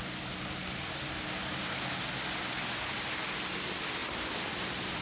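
Twin Suzuki outboard motors on a power catamaran running steadily under way, with rushing water and wake hiss that swells around the middle. Near the end, wind buffets the microphone with a sudden loud rumble.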